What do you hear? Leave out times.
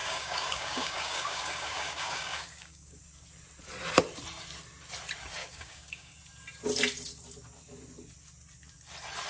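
Scrubbing sponge rubbing round the inside of a wet unglazed clay pan in steady strokes, with water swishing, working at stuck-on food residue.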